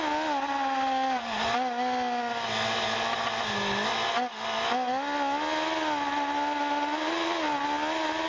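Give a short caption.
Formula SAE race car engine at high revs, heard from a camera mounted on the car, its pitch rising and falling continuously as the car accelerates and slows through an autocross cone course.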